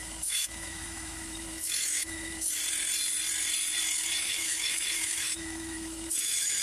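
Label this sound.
belt grinder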